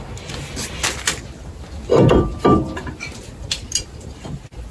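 Light clicks and metallic clinks of small hand tools and a small screw being handled as a brake disc retaining screw is fitted. A louder clatter with a brief metallic ring comes about two seconds in.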